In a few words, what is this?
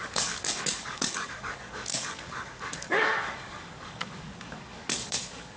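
dog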